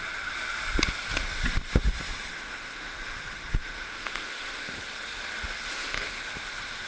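Water sloshing and splashing around someone wading through a cave stream, with a cluster of dull knocks about half a second in and another near the middle, over a faint steady high hum.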